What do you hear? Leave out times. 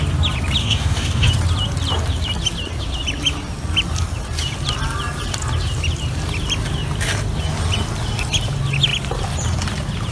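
Domestic ducklings peeping continually, many short high chirps in quick succession.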